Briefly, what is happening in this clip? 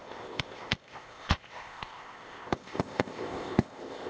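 Aerial firework shells bursting: more than a dozen sharp booms at uneven intervals, several coming in quick runs.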